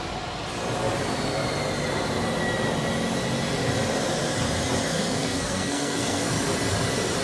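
Steady whir of a motor-driven machine, with a faint high whine that settles slightly lower in pitch over the first few seconds.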